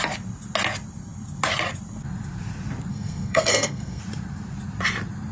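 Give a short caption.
Metal spoon clinking and knocking against steel bowls in a run of irregular sharp clinks.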